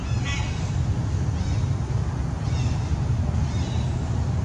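Young long-tailed macaque crying: four short, high-pitched cries about a second apart, over a steady low rumble.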